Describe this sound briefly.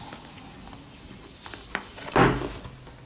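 Hands handling and turning a cardboard product box, with soft rubbing and small clicks.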